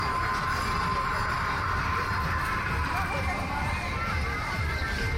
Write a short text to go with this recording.
From the sound of the various play areas, Binaural recording, Zoom H6+ Soundman OKM II